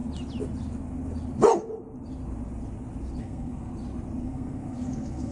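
A dog barks once, about a second in, over a steady low rumble and faint bird chirps.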